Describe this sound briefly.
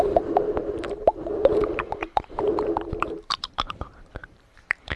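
Close-miked ASMR mouth sounds and tapping: many quick wet clicks and taps.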